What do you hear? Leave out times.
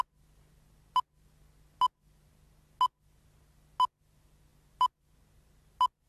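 Countdown leader beeps.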